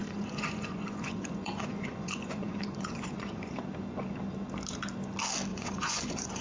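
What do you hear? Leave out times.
Close-miked chewing and crunching of crispy glutinous-rice sweet-and-sour pork: a steady run of small crisp crunches.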